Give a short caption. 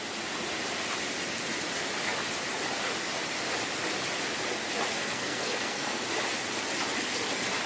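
Muddy floodwater rushing steadily across a tiled floor and spilling over its edges, a continuous even rushing noise.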